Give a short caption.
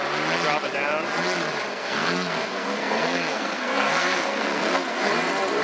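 The 120cc Desert Aircraft twin-cylinder two-stroke gas engines of two EG Aircraft Slick 540 radio-control aerobatic planes running together in flight. Their pitch swings up and down continuously as the throttles and the planes' passes change.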